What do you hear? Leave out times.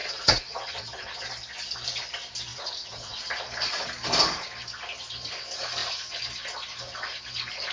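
Potato slices sizzling in deep-fryer oil: a steady hiss with dense crackling.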